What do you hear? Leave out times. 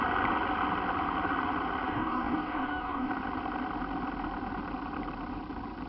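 ATV engine idling steadily.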